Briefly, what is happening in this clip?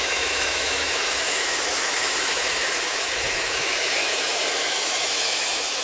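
Radio-controlled M41 Bulldog model tank driving across grass.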